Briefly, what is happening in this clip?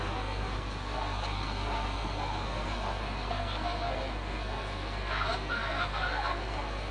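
Steady low rumble of an idling vehicle engine, with people's voices faintly underneath.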